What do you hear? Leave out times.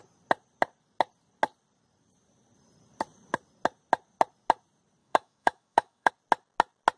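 A hammer driving a fence-wire nail into a wooden stump.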